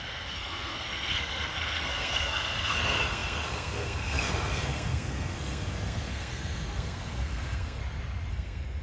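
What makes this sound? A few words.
airplane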